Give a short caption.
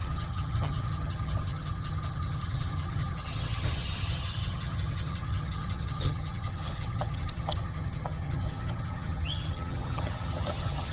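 Heavy diesel truck engine idling steadily.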